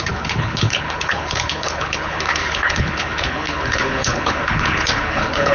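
Hands slapping together as footballers shake hands in a line: a run of irregular sharp slaps and claps, the loudest about two and a half seconds in.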